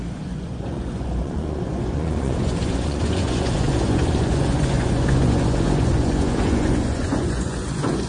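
Engine of a steel sand barge running steadily as it passes close by, a low drone that grows louder through the middle and eases off again, with water splashing from the hull near the end.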